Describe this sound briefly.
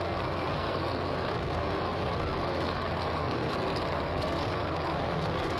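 Paulistinha light aircraft's piston engine and propeller running steadily at low power, very loud from inside the cockpit as the plane taxis on a dirt runway after landing.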